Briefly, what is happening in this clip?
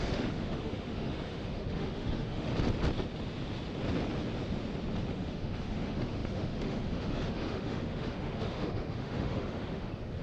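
Wind rushing over the camera microphone during a fast downhill run, mixed with the hiss of sliding over groomed snow.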